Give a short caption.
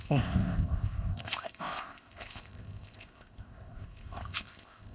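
Thick wet mud squelching and sloshing in irregular bursts as a person crawls and digs through it with their hands and body.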